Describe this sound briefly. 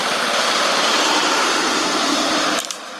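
Road traffic.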